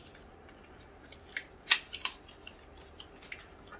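A bar of soap's paper wrapping being opened by hand: a few scattered crinkles and small taps, the loudest just under two seconds in.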